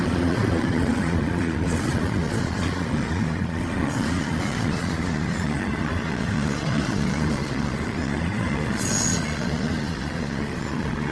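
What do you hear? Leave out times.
Double-stack intermodal train's loaded well cars rolling steadily past: a continuous rumble and clatter of steel wheels on rail.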